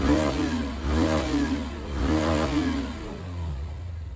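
Hero Xtreme 160R's 160cc single-cylinder engine blipped through its stock BS6 exhaust: the revs rise and fall in quick throttle blips about once a second, then drop away near the end.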